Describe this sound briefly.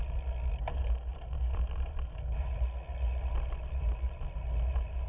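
Wind buffeting the microphone of a camera on a moving bicycle, a steady heavy low rumble, mixed with tyre and road noise and scattered clicks and rattles from bumps in the road.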